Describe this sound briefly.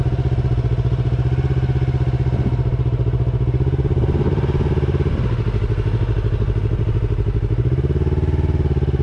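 Road motorcycle engine running at low, steady revs while being ridden over a dirt track.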